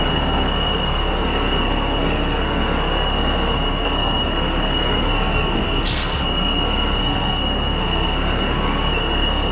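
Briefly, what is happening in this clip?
Heavy diesel equipment running steadily: a constant engine noise with a steady high-pitched whine over it.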